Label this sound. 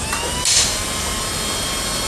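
power switch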